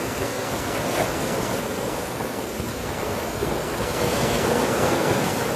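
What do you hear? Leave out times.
Rough sea waves breaking over and washing around rocks on a rocky shore, foaming surf rushing in and draining back.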